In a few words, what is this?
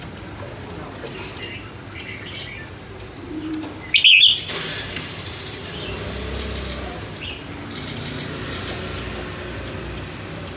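bulbul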